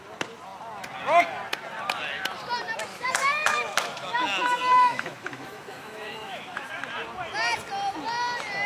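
Children's high voices shouting and calling out over one another, with a few sharp knocks scattered through, the loudest shout about a second in.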